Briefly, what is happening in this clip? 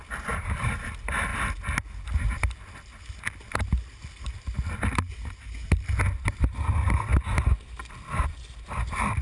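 Kiteboard planing fast over choppy sea: rushing water and spray, with the board knocking irregularly over the chop and heavy wind buffeting on the microphone.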